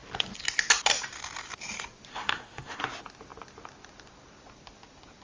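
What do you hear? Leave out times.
A clear tape-roller applicator rolled and pressed across paper: on-and-off rasping, ratchet-like whirring with many sharp clicks, along with paper and tape handling.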